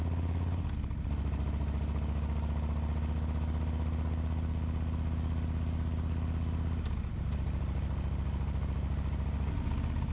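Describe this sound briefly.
2022 Harley-Davidson Low Rider S's Milwaukee-Eight 117 V-twin pulling away and accelerating. Its pitch climbs.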